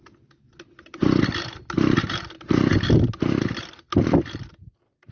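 Echo SRM-210 trimmer's two-stroke engine being pull-started, about four quick recoil-cord pulls in a row followed by another near the end, with the engine popping off briefly on carburetor cleaner sprayed into the cylinder: the sign that it has spark and compression.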